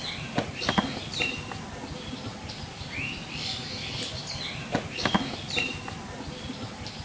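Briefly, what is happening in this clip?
Birds chirping.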